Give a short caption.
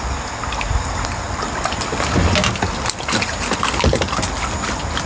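Water splashing and sloshing as a hooked crucian carp thrashes at the surface and is scooped into a landing net.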